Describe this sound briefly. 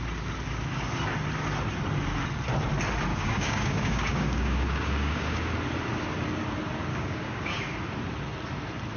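Meat sizzling on a charcoal grill, a steady hiss over a low rumble.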